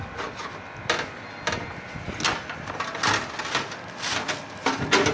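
Irregular clicks, knocks and short scrapes of metal being handled as a blower fan motor and its sheet-metal housing are worked on with hand tools. There are several sharp strokes, the loudest about five seconds in.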